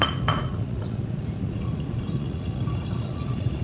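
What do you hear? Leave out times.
Water poured from a glass measuring cup into an amber glass bottle: a faint trickle with a faint tone that rises slowly as it goes.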